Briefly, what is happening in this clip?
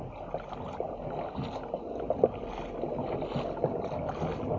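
Sea water rushing and splashing along the hull of a Stealth 457 fishing ski as it is paddled through choppy water, with irregular splashes from the paddle blades.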